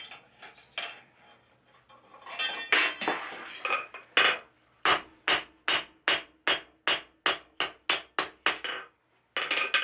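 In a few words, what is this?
hammer on anvil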